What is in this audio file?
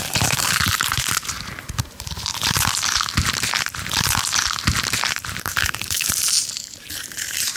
The sound of a body being teared apart and stabbed. This sound was recreated with a paprika.